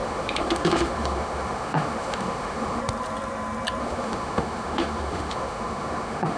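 Bare utility-knife blade slicing soft glycerin soap: a series of short, crisp cuts and sharp clicks, the loudest about one and a half seconds in, over a faint steady hum.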